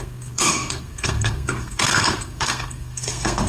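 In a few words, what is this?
clicks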